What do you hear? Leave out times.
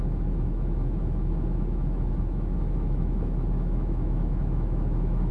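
Vehicle engine idling, heard from inside the cabin as a steady low hum.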